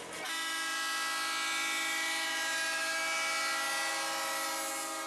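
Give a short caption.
Fairmont A8d rail motorcar running by with its newly fitted multi-chime air horns blowing four blasts: two long, one short.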